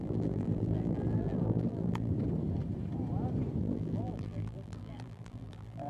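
A horse cantering on arena footing, its hoofbeats mixed into a steady low rumble, with faint voices of onlookers. The rumble fades about four seconds in, and a few light clicks follow.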